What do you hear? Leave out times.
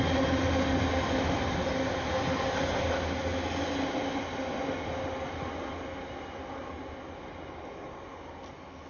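Container wagons of a freight train rolling past on the rails, a steady rumble with a held squeal from the wheels.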